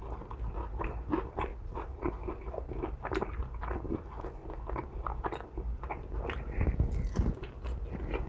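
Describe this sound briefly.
A person chewing and biting into a sauced chicken wing up close: many small wet mouth clicks throughout.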